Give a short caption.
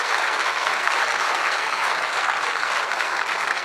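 Concert audience applauding steadily.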